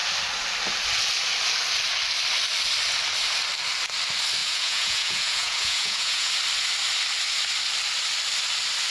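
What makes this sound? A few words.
rain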